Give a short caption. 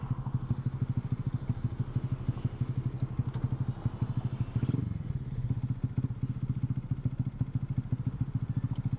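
Single-cylinder four-stroke engine of a 2021 Boom Vader pit-bike with a 141cc big-bore kit idling with an uneven, pulsing beat.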